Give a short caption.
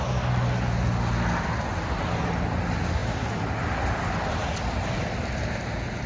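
Freight train led by diesel locomotives with a road slug set, running past with a low engine drone.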